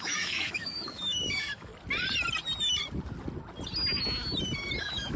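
Gulls calling repeatedly in short, high, squealing notes that slide downward, in several clusters, the loudest just before halfway, over a low rumbling noise.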